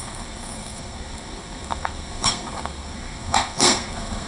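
Lid of a Kodak 35mm film case being fitted and pressed shut over the film rolls: three sharp clicks, one about halfway through, then two in quick succession near the end, the last the loudest.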